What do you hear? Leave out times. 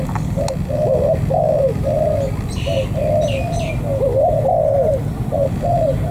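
Spotted doves cooing, a steady, unbroken run of short, arched coo notes. A few brief, high chirps from small birds break in here and there.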